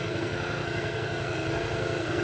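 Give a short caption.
Small petrol engine running steadily to power the hydraulics of a Jussi 400 ATV trailer crane. Its pitch dips briefly a few times as the grapple crane is worked.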